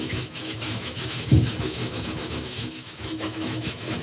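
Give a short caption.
Plastic hanger scraped rapidly back and forth over the bathtub surface, a fast, continuous scratchy rasp made of many quick strokes, scraping off soap scum and deposits.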